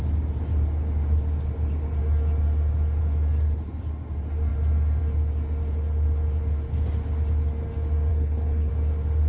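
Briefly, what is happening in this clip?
Scania N94UD double-decker bus engine running hard under load, heard from inside the passenger saloon.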